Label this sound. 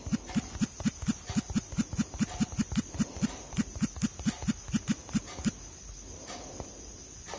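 clicking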